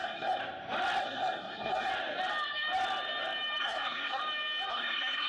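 A congregation of men shouting together in a rhythmic chant, about one shout a second, with raised fists. From about halfway through, the shouts thin out and a steady ringing tone carries on underneath.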